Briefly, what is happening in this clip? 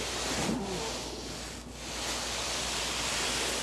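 Body rolling back and forth on a foam roller over carpet: a rustle and rub of clothing and foam that swells and fades with each roll.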